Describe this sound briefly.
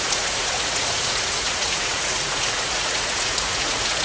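Steady rain falling: a constant hiss with many small drop taps, the same all the way through.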